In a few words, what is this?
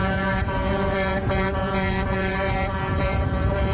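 truck horn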